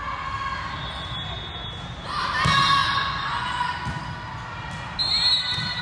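Indoor volleyball rally: the ball is struck with echoing thuds, the sharpest about two and a half seconds in, under high-pitched shouts and shoe squeaks on the court. These are loudest around the middle and again near the end.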